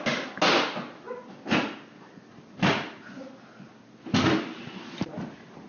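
A handful of sharp knocks, about one a second, the loudest near half a second in.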